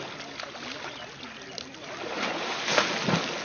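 An elephant splashing in a river, thrashing and throwing water over itself, the splashing getting louder about two and a half seconds in.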